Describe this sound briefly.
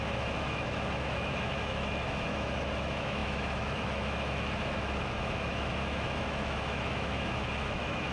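Tractor engine running steadily while driving a roadside mower, with a steady high-pitched whine over the low engine sound.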